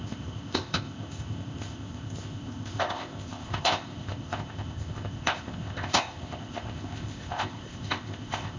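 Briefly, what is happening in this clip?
Ceramic plates and kitchen tongs being handled: about nine sharp clinks and clacks at irregular intervals.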